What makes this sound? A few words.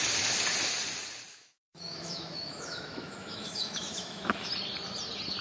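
birds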